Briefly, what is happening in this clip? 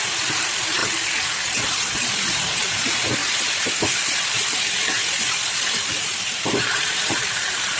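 Marinated chicken pieces frying in hot oil.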